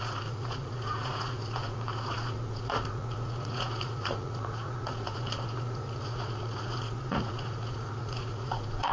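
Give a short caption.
Hands kneading and squeezing fluffy slime.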